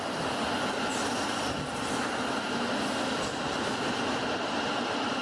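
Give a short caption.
Automatic multi-nozzle motor-oil filling machine running on its production line: a steady mechanical drone with a constant high whine, and a few faint short hisses and clicks.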